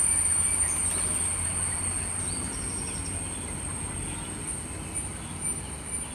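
Riverside outdoor ambience: a steady low rumble with a constant thin high-pitched whine above it, and a faint short chirp about two seconds in.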